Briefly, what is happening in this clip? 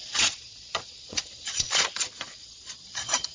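Insects chirring steadily in a high, even drone, with irregular sharp clicks, knocks and rustles throughout, a few of them louder.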